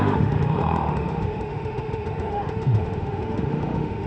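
Dirt bike engines idling, a steady hum with no revving.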